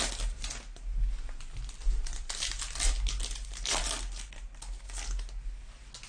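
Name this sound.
foil wrapper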